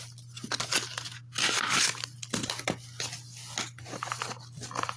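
Hands tearing open cardboard toy packaging: irregular rips, crinkles and clicks, one longer rip about two seconds in, over a steady low hum.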